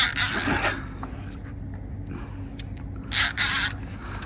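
Baitcast reel rasping in two short bursts, the first about a second long and the second shorter about three seconds in, as a hooked catfish is fought on the rod. A steady low hum runs underneath.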